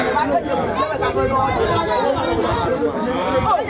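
A group of people talking over one another at once, several voices overlapping in a steady babble of chatter.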